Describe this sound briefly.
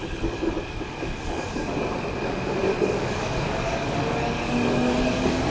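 Keikyu 1500-series electric train pulling away from a station platform and accelerating.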